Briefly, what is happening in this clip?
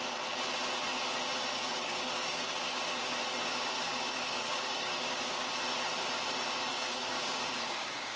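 Electric stand mixer running steadily.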